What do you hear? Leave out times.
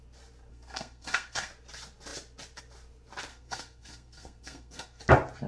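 A tarot deck being shuffled by hand: an irregular run of quick, soft card flicks and slaps.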